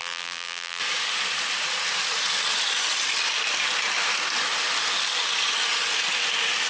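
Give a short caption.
Plarail battery-powered toy Shinkansen trains running on plastic track: a continuous high-pitched whir of the small motor and plastic gearbox with wheel clatter. It swells louder and fades again several times as the trains pass by.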